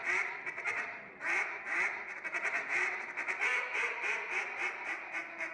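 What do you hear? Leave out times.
Custom JJ Lares duck call blown by a junior competitor in a realism calling routine, imitating a mallard hen: a continuous run of loud quacks.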